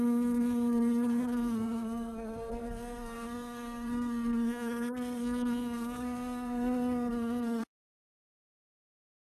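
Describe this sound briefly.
Housefly buzzing in flight: a steady wingbeat hum with a slightly wavering pitch.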